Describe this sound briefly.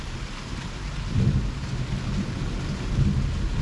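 Heavy rain falling steadily.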